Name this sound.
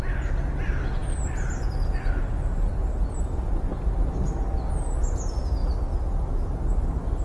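birds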